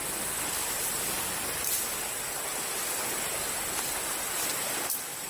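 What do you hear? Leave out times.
Steady rush of flowing river water.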